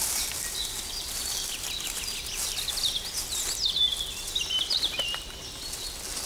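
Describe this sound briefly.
Tropical rainforest ambience: many birds chirping and calling in short, quick high notes, with a faint insect buzz, over a low steady background.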